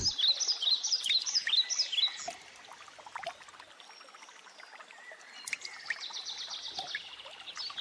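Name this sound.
bird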